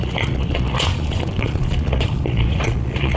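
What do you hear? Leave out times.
A person biting into and chewing an Aloha Burger (beef patty, pineapple, bacon and sauce on a bun) close to the microphone, with scattered sharp wet mouth smacks and clicks.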